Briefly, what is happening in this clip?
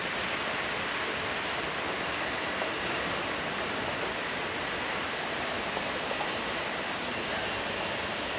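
Steady machine noise of a melon grading line.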